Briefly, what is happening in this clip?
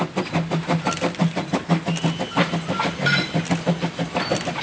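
Narrow-gauge steam locomotive drawing near and passing, its exhaust beating in a steady rhythm.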